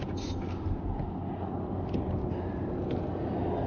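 Steady low rumble and hiss of wind buffeting the microphone, with faint clicks now and then.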